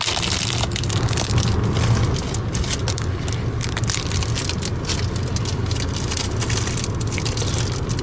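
A person chewing a cream cheese coffee cake close to the microphone: a steady run of small crackly, crinkly mouth and crumb noises.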